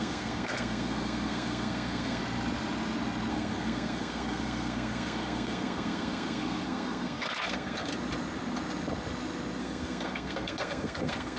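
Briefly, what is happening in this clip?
Kubota mini excavator's diesel engine running steadily while the boom and bucket are worked hydraulically, with a few sharp clanks and knocks.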